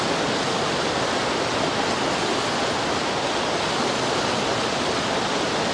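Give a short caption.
Steady rush of water flowing over rock in a rainforest creek at a waterfall.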